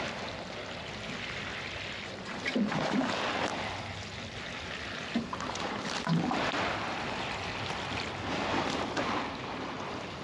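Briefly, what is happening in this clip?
Water mixed with fertilizer being poured from a container onto the soil around tomato plants, splashing as it lands.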